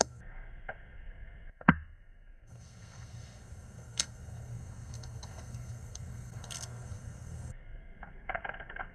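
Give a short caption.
Light metallic clicks and clinks of a hand wrench and socket working the terminal nuts on a car's starter solenoid.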